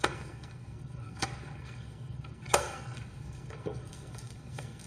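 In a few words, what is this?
screwdriver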